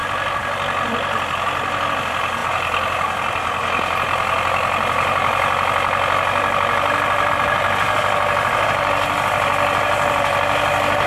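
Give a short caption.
Farm tractor engine running steadily as it tows a wheel-finger hay rake, growing louder as it comes closer.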